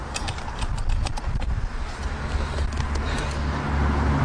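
Light metal clicks and taps from hand-fitting the go-kart carburetor's float bowl cover and screws. About two seconds in, a low engine rumble comes in and grows steadily louder.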